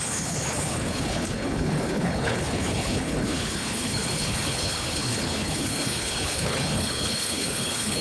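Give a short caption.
Autorack freight cars rolling past close by, their steel wheels rumbling on the rails.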